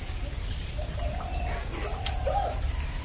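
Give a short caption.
Birds chirping on and off, in short rising and falling calls.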